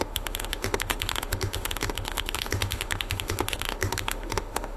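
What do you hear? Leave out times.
Typing on a Think6.5 v2 gasket-mount mechanical keyboard with lubed, filmed Marshmallow switches on an FR4 plate and CMK Modo 2 keycaps: a continuous stream of keystrokes.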